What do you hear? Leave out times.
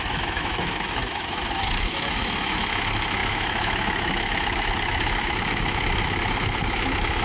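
Swaraj tractor diesel engine running steadily while hauling a loaded sand trailer through deep sand, with a few sharp knocks.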